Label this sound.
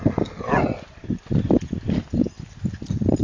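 dog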